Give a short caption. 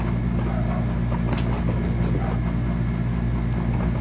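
Steady low room hum with a faint high whine running through it, and a few faint clicks.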